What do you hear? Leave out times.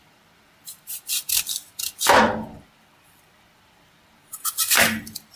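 Chef's knife cutting a Honeycrisp apple on a plastic cutting board.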